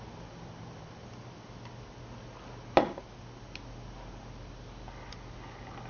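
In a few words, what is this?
hand-cranked generator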